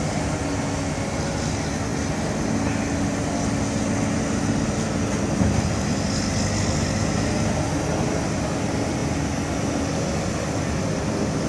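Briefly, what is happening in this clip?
A mobile crane's diesel engine running steadily, its pitch rising and falling as it hoists and rotates a precast concrete panel on two hook lines.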